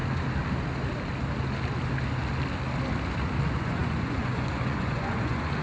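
Steady outdoor background noise: an even hiss with a faint low hum underneath and no distinct events.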